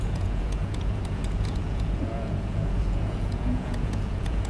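Steady low hum with scattered faint clicks of a computer mouse, clicked and scrolled while zooming and panning a drawing.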